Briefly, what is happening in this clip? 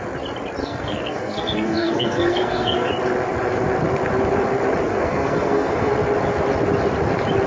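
Bicycle rolling along a tarmac path.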